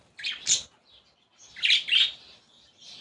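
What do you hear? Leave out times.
Budgerigar chicks cheeping.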